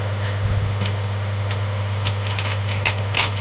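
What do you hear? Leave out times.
Steady low hum with a few light handling clicks.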